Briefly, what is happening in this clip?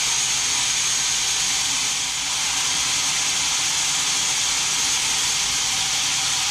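Large sawmill band saw running and cutting lengthwise through a big mahogany log: a steady, loud rush of the blade in the wood over a low motor hum.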